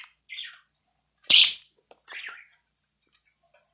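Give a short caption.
Two lovebirds squabbling.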